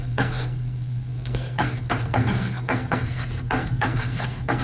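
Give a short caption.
Writing on a lecture-room board: runs of quick taps and scratches with short pauses, over a steady low hum.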